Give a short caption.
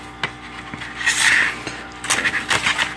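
Plastic DVD case being handled: scattered light clicks and taps.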